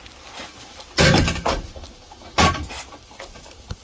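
Two hollow clunks about a second and a half apart, then a faint click near the end: a thin ceiling tile and the telescoping support poles propping it up being knocked and shifted into place against the ceiling.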